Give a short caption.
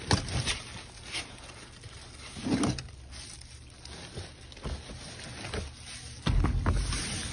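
Rummaging through plastic trash bags in a dumpster: plastic rustling and crinkling with scattered knocks and thumps over a steady background hiss.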